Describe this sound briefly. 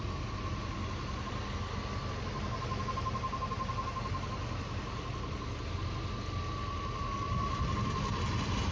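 1988 Mercedes-Benz 560SL's V8 idling steadily, a low rumble with a thin steady whine on top.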